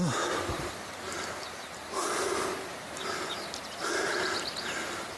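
A person breathing close to the microphone: three breaths about two seconds apart, the first a short voiced exhale with a falling pitch.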